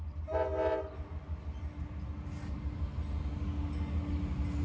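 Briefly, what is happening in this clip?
Norfolk Southern freight train's air horn, led by a GE Dash 9-40CW locomotive.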